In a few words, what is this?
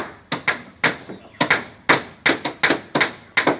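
hammer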